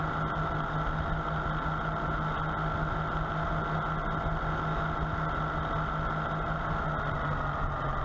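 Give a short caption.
Farmall H tractor's four-cylinder engine running steadily on its freshly reinstalled carburetor.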